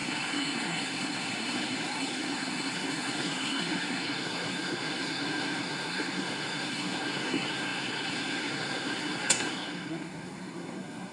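Armstrong GFH 150 gas-fired humidifier's burner and blower running steadily, with a high whistle joining about three and a half seconds in. Near the end comes a sharp click and the running noise drops away: the burner going out because the gas valve's mixture screw has been turned until the gas-air mixture is wrong.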